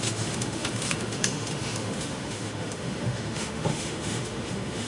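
Hands rubbing soy sauce over a blanched leg of lamb in a ceramic bowl: soft, wet squishing with small scattered clicks.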